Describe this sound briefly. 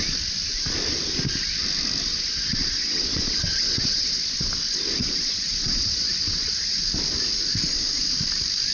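Steady high-pitched insect chorus in summer vegetation, with a hiker's regular footsteps on the road underneath.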